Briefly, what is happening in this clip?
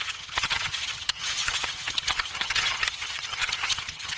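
Heavy rain and wind striking the microphone of a camera held outside a moving train.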